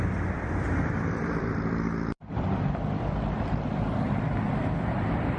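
Loud steady rumble of road traffic mixed with wind buffeting the microphone. The sound cuts out for an instant about two seconds in.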